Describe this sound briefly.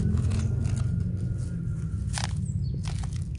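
Plastic toy shovel scraping up gravel and tipping stones into the plastic bed of a toy dump truck: scattered crunches and sharp clicks of stones over a steady low rumble.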